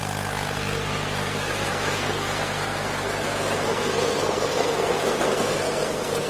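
Simplicity Power Max garden tractor's engine running steadily while driving a rear-PTO Mott flail mower through overgrown brush. A rushing, whirring noise from the flails and cut vegetation swells as the mower passes close about three and a half seconds in, then eases off.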